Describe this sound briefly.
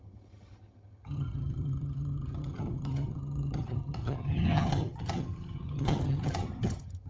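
Beast-like growling and roaring mixed with heavy thuds and banging, as of something pounding at a door.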